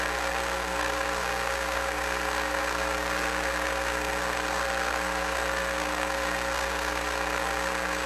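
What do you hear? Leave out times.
Steady electrical hum with many overtones, faint and unchanging, picked up by the sewer-inspection camera's recording system.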